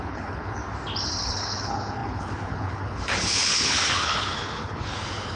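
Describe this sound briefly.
A lifter's forceful breathing during barbell front squats: three sharp breaths.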